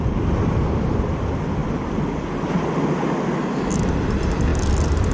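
Steady wind buffeting an action-camera microphone over gently lapping water, with a few faint crackles near the end.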